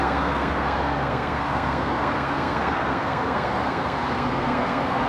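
Steady road traffic noise from a highway, cars and trucks passing in a continuous wash with no single vehicle standing out.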